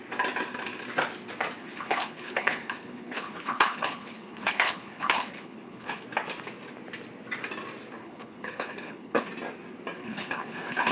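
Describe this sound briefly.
Empty plastic bottle crinkling and clattering on a tile floor as a puppy paws, pushes and chews it: irregular clicks and knocks.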